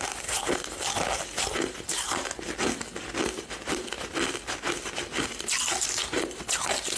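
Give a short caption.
Close-miked biting and crunching of powdery frozen ice, as a rapid run of crisp, crackly crunches.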